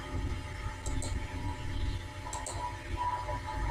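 Computer mouse clicking, a few faint clicks in pairs about a second in and again around two and a half seconds in.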